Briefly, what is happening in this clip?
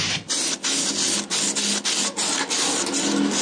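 Aerosol spray-paint can hissing faintly in many short bursts as the pump's metal parts are sprayed blue.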